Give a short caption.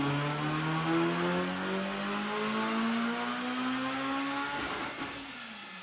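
Supercharged Honda Civic FN2 Type R four-cylinder engine on a chassis dyno: it runs steadily.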